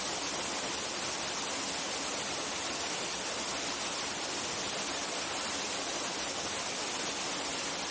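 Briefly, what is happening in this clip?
Steady rush of a mountain waterfall cascading down a rock face, an even hiss that does not change.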